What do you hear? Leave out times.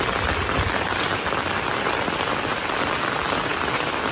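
Heavy rain falling steadily, an even wash of noise, with irregular low thuds underneath.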